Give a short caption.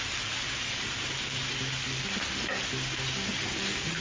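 Pork belly and onion slices sizzling steadily on a hot tabletop grill pan, with sharp clicks now and then as metal tongs knock against the pan while turning the meat.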